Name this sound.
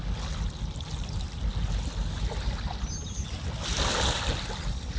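water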